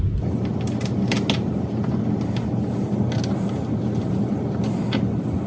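Small metal hardware being handled and fitted by hand on a stainless steel switch plate: scattered light clicks and scrapes over a steady low hum.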